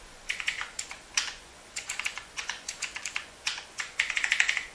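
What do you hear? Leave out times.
Typing on a computer keyboard: irregular single keystrokes and short runs.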